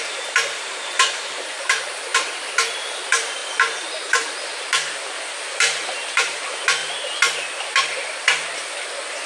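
Footsteps on the stones of a rocky streambed: sharp clacks with a short low knock, about two a second at an uneven walking pace, over a faint steady high hiss.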